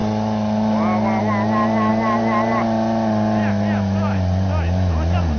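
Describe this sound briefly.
Off-road buggy's engine revving hard under load, its pitch dropping and climbing again several times as it tries to climb a steep loose-dirt slope, tyres digging in.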